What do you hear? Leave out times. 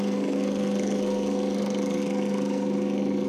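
Power hammer running steadily at an even pitch while a sheet-metal fin half is worked between its dies to shape the edge.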